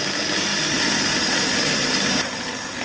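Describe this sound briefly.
Hornby OO-gauge J94 saddle tank model locomotive running on track: a steady whirring and grinding from its motor and gears, with the wheels rattling over the rails.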